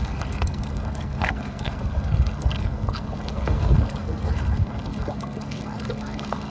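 Water splashing and sloshing as a hooked koi thrashes at the surface while being grabbed by hand at the bank, with scattered small splashes over a low rumble and a faint steady hum.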